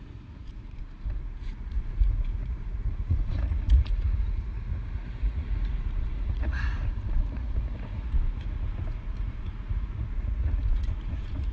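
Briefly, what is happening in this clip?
Top-handle chainsaw at full throttle cutting through an elm limb, its pitch wavering under load.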